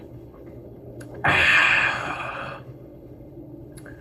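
A man drinking from a 40 oz malt liquor bottle held up to his mouth. Over a low room hum, one loud breathy rush comes about one and a half seconds in, lasts about a second and fades.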